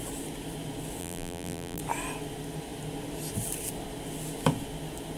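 Eating by hand: chewing and a few short lip smacks and clicks, over a steady low hum in the room.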